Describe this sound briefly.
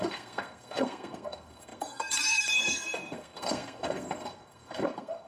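Metal clunks and rattles as a Gen3 6.0 LS V8 engine hanging from an engine hoist chain is rocked back and forth by hand to break it loose from the transmission bellhousing, about a dozen uneven knocks.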